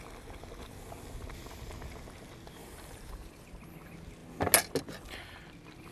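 Water bubbling faintly in a kazan cauldron over the fire, with a quick cluster of sharp metal clinks about four and a half seconds in.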